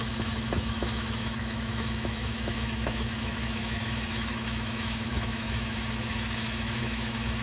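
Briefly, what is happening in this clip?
Frying: sliced green onion and chikuwa sizzling in oil in a small pan, later with rice, stirred with a silicone spatula. A few sharp knocks sound over the sizzle.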